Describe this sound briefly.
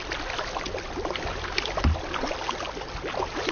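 Kayak paddle blades dipping and splashing in steady rhythm during a hard sprint, water spattering off the blades.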